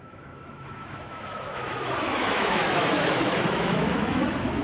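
Jet airplane flying past: the engine roar and whine build steadily, peak about two and a half seconds in as the whine drops in pitch while it passes, then stay loud as it moves away.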